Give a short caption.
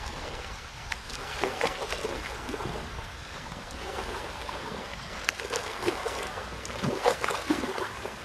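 Water gurgling and splashing in an uneven run of small splashes, like water lapping or a shallow stream.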